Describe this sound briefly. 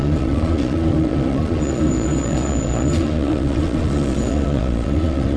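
Double-decker bus standing still with its engine running, heard from inside on the upper deck.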